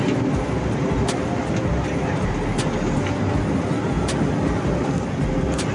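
Cabin noise of a turboprop airliner rolling fast along the runway: the steady drone of the engines together with the rumble of the main landing gear tyres on the tarmac, heard from inside the cabin. Faint short ticks recur about every second and a half.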